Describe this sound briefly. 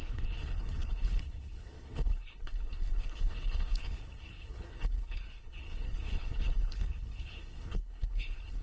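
Mountain bike ridden fast over a dirt trail, heard from a rider-worn action camera: heavy wind rumble on the microphone over tyres rolling on dirt and the bike rattling.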